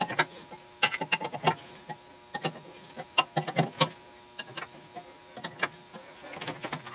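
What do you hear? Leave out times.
Irregular metallic clicks and clinks of an adjustable wrench turning an Acme tap by hand through a cast-iron nut, the wrench shifted on the tap between short strokes as the last of the thread is cut. A faint steady hum lies underneath.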